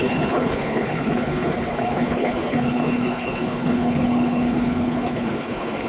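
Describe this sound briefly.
Machinery of a PE plastic pipe extrusion line running: a steady mechanical hum and whir, with faint tones that fade in and out.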